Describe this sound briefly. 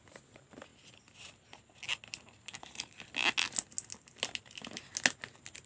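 Cardboard smartphone box being handled and its lid slid off the inner box.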